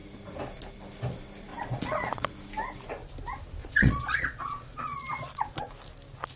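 Old English Sheepdog puppies play-fighting: short high yips and squeaky whimpers through the middle, with a loud thump a little past halfway and scattered light clicks and rustles.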